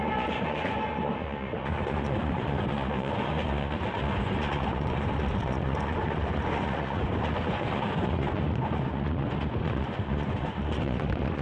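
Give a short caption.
Passenger train running along the track, heard from an open coach doorway: a steady rumble of wheels on rail with repeated clicks as the wheels cross rail joints.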